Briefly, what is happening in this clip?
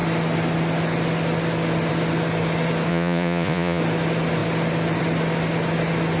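Grain-processing machine running steadily: a loud, even mechanical hum with one strong low tone that never changes.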